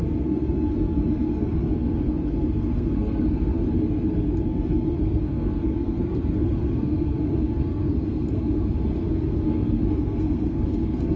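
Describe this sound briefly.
Cabin noise of a Boeing 737-900 taxiing: a steady low rumble of the engines at idle and the wheels rolling over the taxiway, with a faint steady hum over it.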